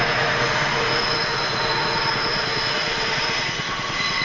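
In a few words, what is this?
freight train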